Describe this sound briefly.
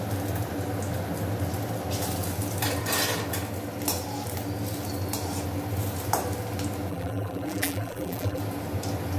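A perforated steel ladle clinks and scrapes against a stainless steel kadai as bread slices are turned in frying oil. Sharp metallic clinks come at irregular moments over a steady low hum and the hiss of the frying.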